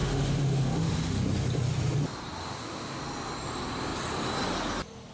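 Steady rumbling background noise with a wavering low hum. It drops to a quieter hiss about two seconds in and falls again about four and a half seconds in.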